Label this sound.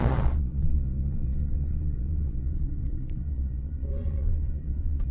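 train horn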